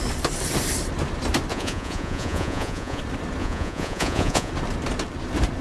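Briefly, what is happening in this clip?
Large motorhome driving slowly along a rough, narrow lane, heard from inside the cab.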